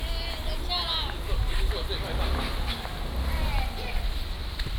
杉福生態區, Hsiao Liouciou Island - Abandoned military sites
walking in the Abandoned military sites
Liouciou Township, 肚仔坪路2號, 1 November 2014